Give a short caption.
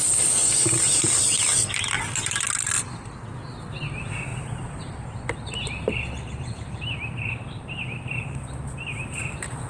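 Aerosol spray-paint can spraying in two long hissing bursts.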